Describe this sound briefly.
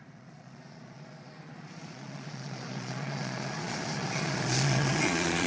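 Amtrak Pacific Surfliner's F59PHI diesel locomotive approaching and passing, its engine and wheels growing steadily louder.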